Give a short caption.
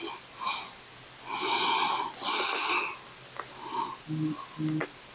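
A man breathing audibly through his nose.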